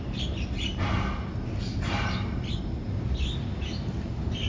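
Small birds chirping: short, high chirps repeated every half second or so, with a couple of brief soft rustling swishes about one and two seconds in.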